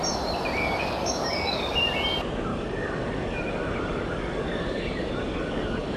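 Birds chirping and twittering over a steady outdoor background noise, which starts abruptly just after the beginning.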